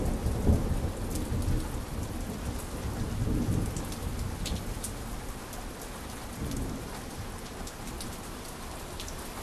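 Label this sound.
thunderstorm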